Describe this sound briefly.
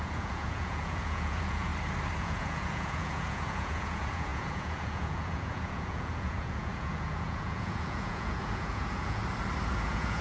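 Regional TER train, an X 73500 diesel railcar coupled to AGC units, rolling slowly alongside the platform with its engines running steadily and a thin high whine over them.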